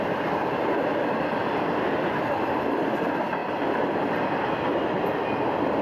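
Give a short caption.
Florida East Coast Railway intermodal freight cars loaded with truck trailers rolling past close by: a steady, loud noise of steel wheels on rail.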